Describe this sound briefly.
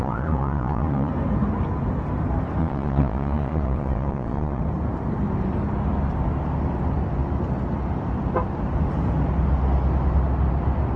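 Steady outdoor city noise dominated by a low rumble of road traffic, with a few faint clicks.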